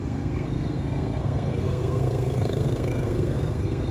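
Steady low rumble of nearby road traffic, engines running.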